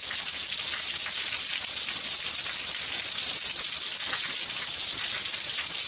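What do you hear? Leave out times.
Steady rain falling: an even, unbroken hiss with a fine patter of drops on a surface.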